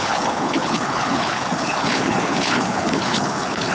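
Steady outdoor rush of wind on the microphone, with a few faint, sharp ticks scattered through it.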